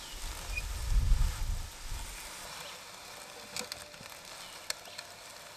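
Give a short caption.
Hand-cranked cast-iron Corona grain mill grinding roasted cacao nibs.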